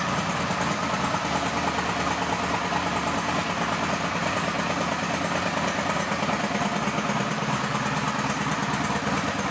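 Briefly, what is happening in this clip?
A 2002 Honda Magna's 750 cc V-four engine idling steadily.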